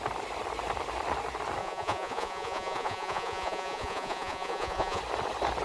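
Indian Railways express passenger train running, heard from on board: a steady rush of wheel and rail noise with light rattling of the coach.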